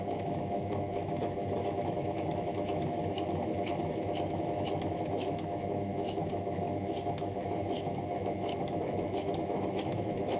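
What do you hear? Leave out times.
Pfaff electric sewing machine stitching at a steady speed, a rapid even ticking of the needle over the motor's run.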